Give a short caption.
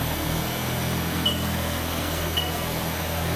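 Haas EC-400 horizontal machining center running inside its enclosure: a steady hiss over a low, shifting drone.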